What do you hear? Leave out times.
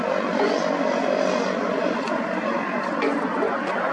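Cessna 185 amphibian's piston engine and propeller running at low taxi power, a steady drone.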